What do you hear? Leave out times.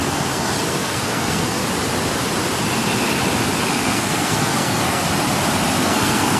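Rushing water at a river weir.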